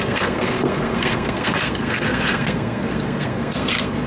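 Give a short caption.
Eating sounds: chewing plus the scrape and crackle of fried fish being handled in takeout containers.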